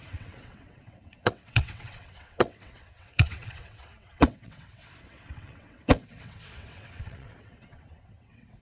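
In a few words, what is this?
fireworks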